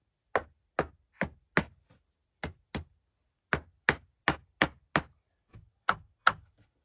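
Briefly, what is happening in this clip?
Hammer blows nailing wooden boards to the cabin's timber frame.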